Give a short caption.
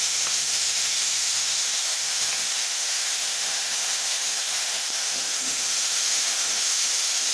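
Cashew, almond, poppy-seed, ginger and green-chilli paste sizzling in hot oil in a kadai.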